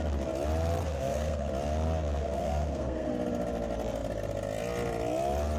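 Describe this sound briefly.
Motorcycle engine running with the throttle blipped over and over.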